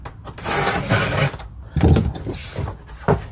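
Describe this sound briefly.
Parts and packaging of a diesel heater kit being handled: rustling with several sharp knocks and clunks.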